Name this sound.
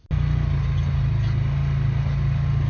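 vehicle engine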